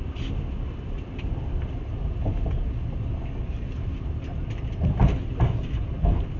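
Passenger train running along the rails, heard from inside the carriage as a steady low rumble. A few wheel knocks come about five and a half seconds in.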